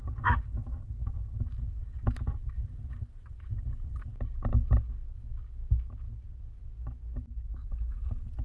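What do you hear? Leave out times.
Steady low rumble from a GoPro HERO3 in its housing being jostled along at dog height. Scattered sharp clicks and knocks run over it.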